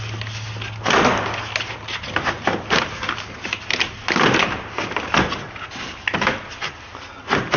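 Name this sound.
cordless ratchet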